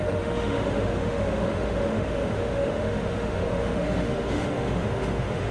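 Steady rumble and hum of a Long Island Rail Road M7 electric railcar heard from inside its small restroom, with three faint clicks in the second half.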